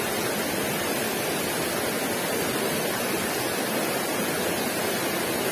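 Steady rushing of a shallow river's flowing water, an even hiss with no breaks.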